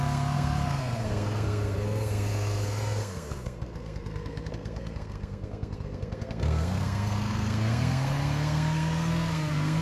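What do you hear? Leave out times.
Gas chainsaw revving high while cutting away brush and small limbs.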